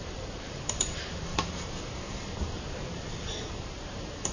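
Computer mouse button clicking a few times: a pair of clicks about a second in, a single click shortly after, and a quick cluster of clicks near the end.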